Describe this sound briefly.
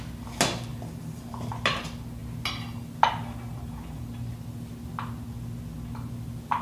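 A small metal cup clinking against a steel bowl and the metal hopper of a hand-cranked grain mill as corn kernels are scooped up and poured in: scattered light clinks and taps, with a few sharper ones.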